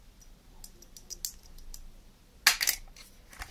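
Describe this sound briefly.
Light clicks and taps of the small metal and plastic parts of a dismantled car tyre pump being handled.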